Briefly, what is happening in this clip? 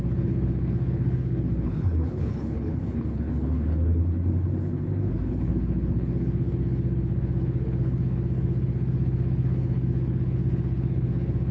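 A bus engine running steadily under way, its low drone changing pitch several times as it moves.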